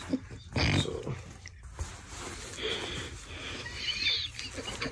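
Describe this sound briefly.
Wheezy, breathy laughter held back between gasps.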